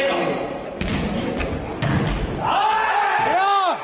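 A Faustball bouncing and being struck in an echoing sports hall, with sharp impacts about once a second. From a little past halfway, loud shouting voices rise and fall in quick repeated calls.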